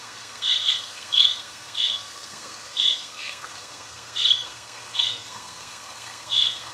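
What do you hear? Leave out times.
Masala gravy in mustard oil sizzling steadily in a kadai.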